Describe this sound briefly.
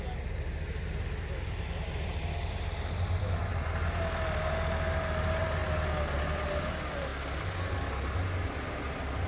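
Diesel engines of a truck and a tractor loader running steadily at a low rumble.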